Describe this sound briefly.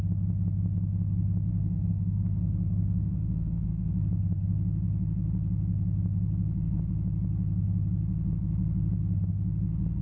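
Exhaust of an Alfa Romeo 164 Super's 3.0-litre 24-valve V6 idling steadily.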